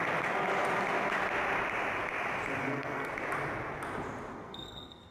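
Small audience applauding in a hall, the clapping steadily fading out.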